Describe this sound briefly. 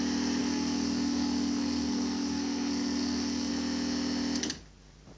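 An upright vacuum cleaner's motor winds down.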